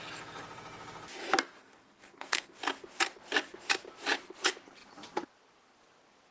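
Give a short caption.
A steady hum.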